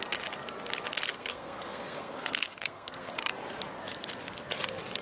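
Foil My Little Pony blind-bag packet crinkling in the hands as it is pulled open: an irregular run of sharp crackles.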